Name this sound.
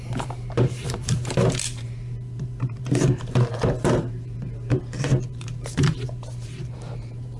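card box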